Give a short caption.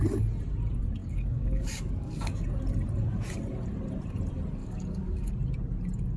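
Old engine oil draining from a four-stroke motorcycle's crankcase drain hole into a cut-open plastic jerry can, with scattered drips and splats. A steady low hum runs underneath.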